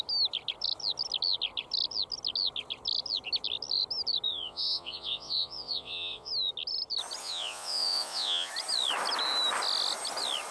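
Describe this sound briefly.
Songbirds singing: a dense, continuous run of quick, high chirping notes.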